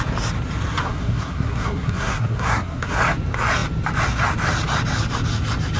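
Pencil drawing on a manila file folder wrapped around a cardboard tube: a run of faint, short, scratchy strokes at an uneven pace.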